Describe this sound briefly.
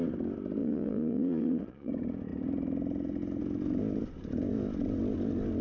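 Dirt bike engine running hard over rough ground, its revs constantly rising and falling, with brief chops off the throttle.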